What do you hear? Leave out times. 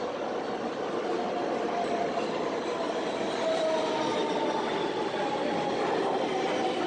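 R160B Siemens subway train pulling into the station, growing louder as it comes in. Its electric propulsion whine slides down in pitch as the train slows, over the rumble of wheels on the rails.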